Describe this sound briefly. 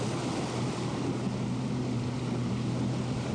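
A four-wheel drive fording a river: its engine running with a steady low hum, while river water rushes and splashes along the vehicle's body.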